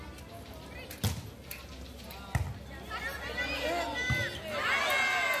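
A volleyball is struck three times during a rally, each hit a sharp thump a second or more apart. Players and spectators call out throughout, and the voices swell into loud shouting near the end.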